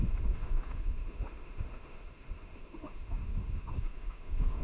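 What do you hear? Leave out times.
Wind rumbling in gusts on the microphone, with water lapping and splashing against a small wooden boat's hull on choppy sea.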